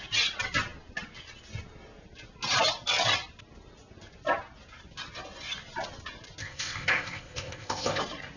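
Irregular knocks and clatter of a wooden dog chess puzzle's sliding blocks and plastic cups as a dog paws and noses at it, loudest as two knocks close together about two and a half seconds in.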